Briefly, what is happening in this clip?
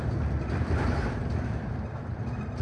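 City bus running along a street, heard from inside the cabin at the front.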